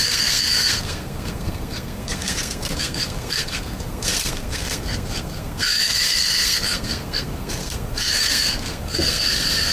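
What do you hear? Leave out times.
LEGO Mindstorms Rubik's-cube-solving robot at work.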